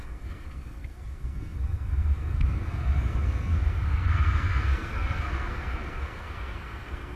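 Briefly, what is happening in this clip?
Wind rushing over a paraglider pilot's camera microphone in flight.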